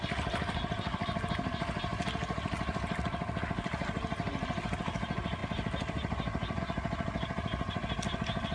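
A small engine running steadily at an even idle, with a fast, regular throbbing beat that does not change.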